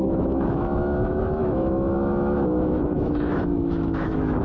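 Sport bike engine heard from onboard, revving up through a quick gear change and then easing off so the revs fall away, with wind rush on the microphone.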